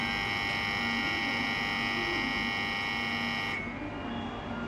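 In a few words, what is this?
departure buzzer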